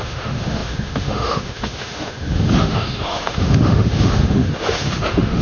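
Wind rumbling on the microphone outdoors, with a brief faint voice about two and a half seconds in.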